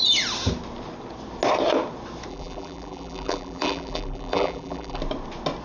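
A metal spoon scraping and tapping against a metal cake pan as thick batter is spooned in: a squeaky scrape that falls in pitch at the start, then a handful of scattered clicks and knocks.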